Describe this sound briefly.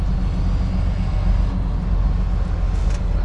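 Semi truck's diesel engine running at low speed, a steady low rumble heard from inside the cab.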